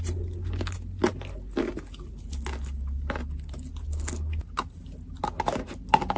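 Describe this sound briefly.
Close-up chewing and crunching of edible Turkestan clay in the mouth: a continuous run of irregular, sharp crunches as the clay is bitten and ground between the teeth.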